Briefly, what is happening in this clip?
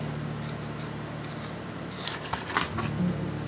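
Pages of a hardcover art book being turned and handled, with paper rustling in short bursts.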